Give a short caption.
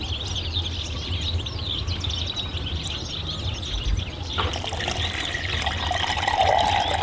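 Birds chirping in the background.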